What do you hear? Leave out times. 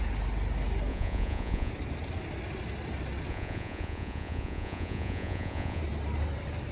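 City street traffic.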